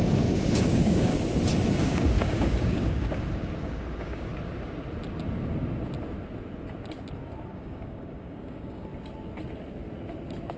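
Mountain bike riding downhill, recorded on a bike- or helmet-mounted camera: wind buffeting the microphone and knobby tyres rumbling over a gravel track, with scattered sharp rattles and clicks from the bike. The rumble is loud at first and eases off from about three and a half seconds in, as the trail turns to a shaded dirt singletrack.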